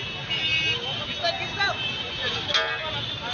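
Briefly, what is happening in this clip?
Crowd of people talking over one another amid road traffic, with car horns honking.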